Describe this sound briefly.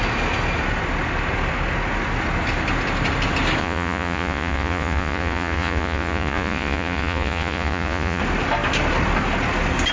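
Komatsu PC130 hydraulic excavator's diesel engine running steadily under load as the machine tracks and works its boom.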